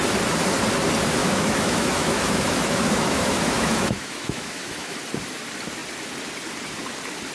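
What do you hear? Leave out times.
Mountain stream cascading over rock slabs in a small waterfall: a steady, loud rush of water.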